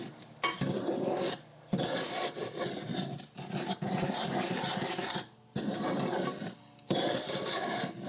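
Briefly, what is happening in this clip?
A wooden spoon stirring and scraping dry flour and salt around the inside of a cooking pot, in long scraping passes with short breaks between them.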